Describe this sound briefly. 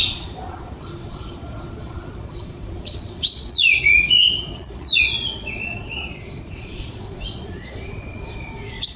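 Oriental magpie-robin singing.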